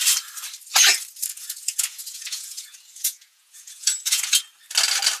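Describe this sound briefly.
Workshop tool sounds: a homemade band saw cutting a wooden board, a short burst of machine noise.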